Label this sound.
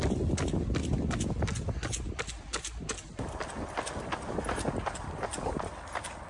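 footsteps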